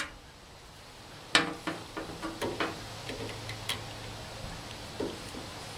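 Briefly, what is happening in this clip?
Small hammer striking the steel cabinet and handwheel crank fittings of a Rockwell Model 9 contractor's table saw during disassembly, knocking the crank handles and flanges loose. Irregular single blows with a metallic ring.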